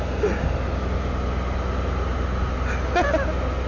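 Heavy machinery's engine running with a steady low drone, with a man's short shouts about half a second in and again around three seconds in.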